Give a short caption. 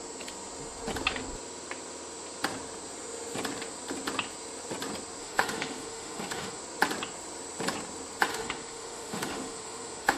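Glowing canister-Damascus steel being squeezed under hydraulic press dies.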